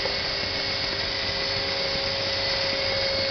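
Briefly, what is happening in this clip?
Align T-Rex 450 SE electric RC helicopter in flight.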